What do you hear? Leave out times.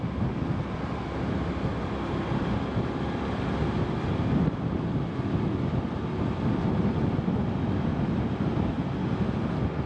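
Daelim Citi 100 motorcycle on the move, its small engine running steadily under a loud rush of wind and road noise on the microphone.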